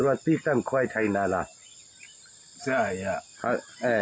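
A man talking in bursts, pausing for about a second in the middle, over a steady high-pitched insect chorus that runs without a break.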